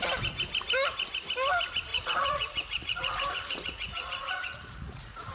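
Goose honking repeatedly as it takes off from the water, the calls growing weaker over a few seconds. A rapid high ticking, about six a second, runs beneath the calls and stops about three-quarters of the way through.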